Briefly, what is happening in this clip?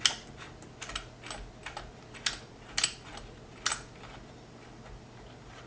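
Irregular small clicks and taps of a CPU cooler's mounting bracket, screws and hard plastic risers being fitted by hand onto a motherboard's AM4 backplate.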